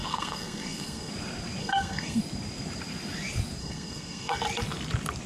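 Stainless steel ladle clinking against stainless steel mugs as chai tea is ladled in: two short ringing clinks about two and a half seconds apart, with faint liquid pouring.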